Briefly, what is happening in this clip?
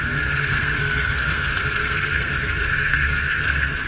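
Two-stroke race snowmobile engines idling together on a start line.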